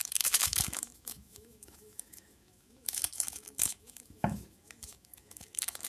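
Wrapper of a 2001/02 Pacific Adrenaline hockey card pack crinkling and being snipped open with scissors. It comes in several short bursts, the longest in the first second.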